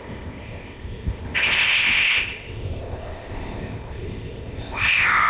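Caracal calls twice. About one and a half seconds in comes a harsh, rasping call, and near the end a longer, wavering pitched call. Faint small-bird chirps can be heard in between.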